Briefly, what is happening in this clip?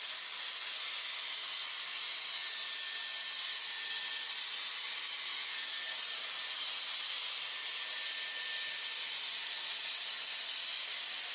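Dyson Airwrap hot-air styler with its round brush attachment, blowing on wet hair: a steady rush of air with a faint thin whine.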